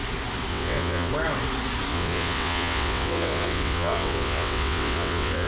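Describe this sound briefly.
Rotary single-disc floor machine running steadily, its brush scrubbing through thick shampoo suds on a wool rug, with a low motor hum.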